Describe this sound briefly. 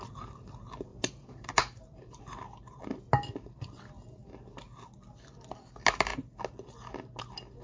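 Close-up biting and chewing of dry, crunchy clay chunks: sharp, irregular crunches, some loud, between stretches of quieter grinding.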